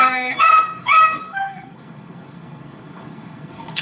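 A dog barking: about four short, high-pitched barks in quick succession in the first second and a half, then a lull.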